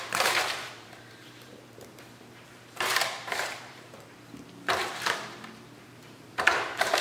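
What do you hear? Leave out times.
Sliced, sugared apples being scooped by gloved hands out of a disposable aluminium foil pan and laid into another.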